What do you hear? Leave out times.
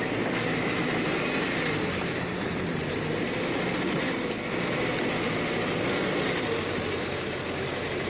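Kobelco SK200-8 hydraulic excavator running close by, its diesel engine loud and steady, with the clank and squeal of its steel crawler tracks as it moves. A thin high whine comes and goes over it.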